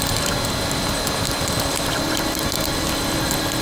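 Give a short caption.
Small clicks and light scraping of hand tools worked against a 3D-printed plastic fuselage, over a steady hiss.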